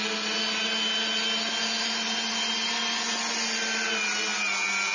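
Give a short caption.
Moulinex electric meat grinder running and mincing raw beef and pork, its motor whining steadily.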